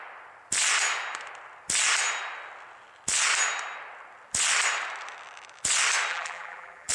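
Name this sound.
rifle and gong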